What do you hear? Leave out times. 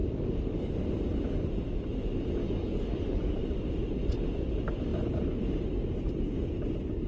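Steady, loud wind noise buffeting the microphone of a camera on a hang glider in flight, heaviest in the deep end.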